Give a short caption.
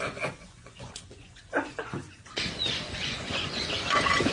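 Birds chirping and calling outdoors among a flock.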